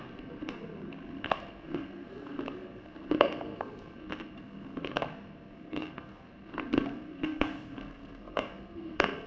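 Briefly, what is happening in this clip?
Close-miked mouth sounds: irregular lip smacks and clicks mixed with short hummed tones that rise and fall, over a steady low electrical hum.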